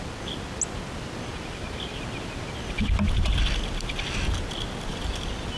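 A male northern cardinal on a platform bird feeder right next to the camera: a cluster of knocks and clicks with a low rumble about three seconds in, then a few scattered clicks. Faint chirps of small birds sound in the background.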